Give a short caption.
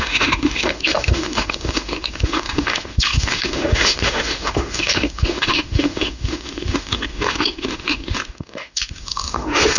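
Close-miked mukbang eating sounds: chewing and slurping of kimchi stew with ramyeon noodles, pork and tofu.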